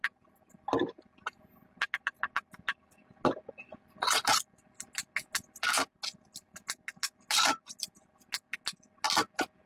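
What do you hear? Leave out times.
Silicone pop-it fidget toys being pressed bubble after bubble: runs of quick soft pops and clicks, coming in bursts with short pauses between them.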